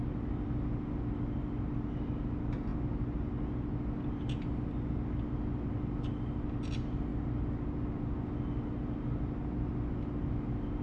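Steady low hum of shop machinery throughout, with a few light metal clicks, about four, spaced between about two and a half and six and a half seconds in, as a brake caliper bracket loaded with pads is fitted over the rotor.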